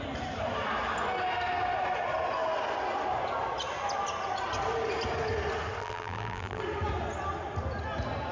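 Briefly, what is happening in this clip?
Basketball bouncing on a hardwood gym floor during play, with players' voices calling out, echoing in a large gym.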